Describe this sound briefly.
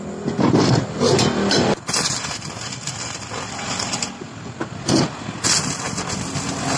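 Steel bars and a bar clamp being handled and set on a wooden workbench: scattered sharp metal clanks and knocks, with a low background rumble that rises and falls.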